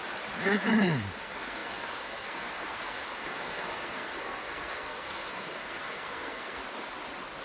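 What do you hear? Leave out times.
Stream water rushing steadily.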